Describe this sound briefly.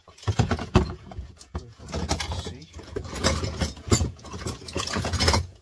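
A couple of single knocks.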